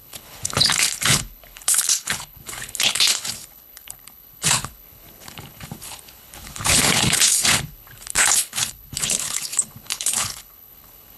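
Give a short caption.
Thick clear 'Ultra Violet' slime, inflated and stretchy, worked by hand. It gives crackling clusters of bubble pops in bursts, with short pauses between them.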